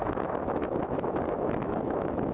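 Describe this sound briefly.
Strong wind buffeting the camera's microphone, mixed with breaking surf: a loud, steady rushing noise.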